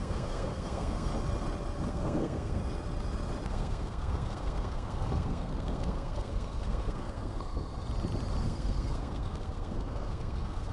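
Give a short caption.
Heavy wind rushing over the microphone of an electric mini bike at speed.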